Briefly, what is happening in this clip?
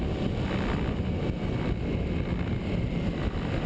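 Heavy wind rumble on outdoor camera microphones.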